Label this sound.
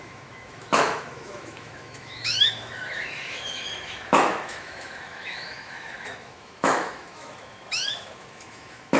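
birds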